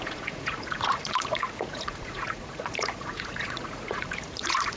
Saint-Martin-de-Boscherville, France - River bank
On the river embankment, the soft sound of the water flowing.
18 September